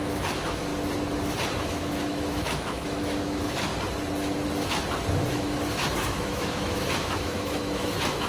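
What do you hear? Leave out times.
Automatic paper lunch-box forming machine running at speed.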